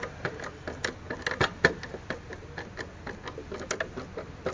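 Screwdriver tightening screws into the clear plastic seed hopper of a hand push seeder: a run of irregular small clicks and ticks as the screw is driven home.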